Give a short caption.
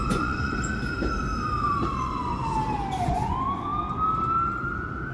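New York City Subway R142-type train rumbling and clattering on the rails beside the platform.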